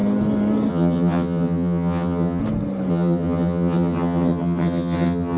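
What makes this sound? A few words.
snowmobile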